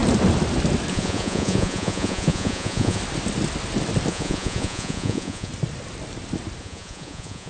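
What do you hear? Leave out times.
Rain falling steadily.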